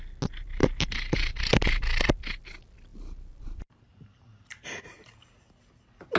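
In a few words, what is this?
dog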